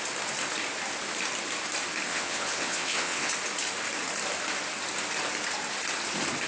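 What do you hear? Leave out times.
Heavy rain falling steadily on potted plants, with many separate drops striking close by.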